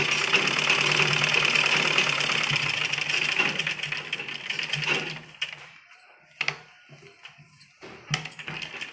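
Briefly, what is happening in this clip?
Black Gulzar sewing machine stitching steadily through folded cotton fabric.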